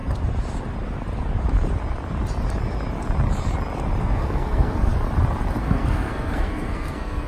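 Outdoor noise: a steady low rumble with a broad swell a little past the middle.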